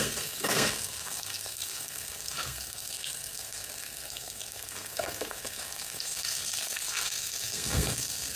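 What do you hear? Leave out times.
Food sizzling steadily in a frying pan.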